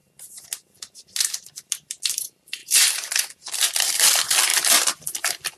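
Upper Deck hockey card retail pack wrapper being torn open by hand and crinkling, in a run of crackly bursts that are loudest about two and a half seconds in.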